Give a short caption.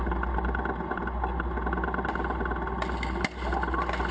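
Tank's diesel engine running steadily, with two sharp bangs.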